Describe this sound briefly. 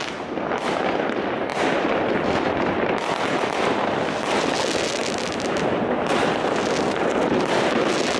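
Many fireworks and firecrackers going off at once: a continuous din of overlapping bangs and crackling with no pause.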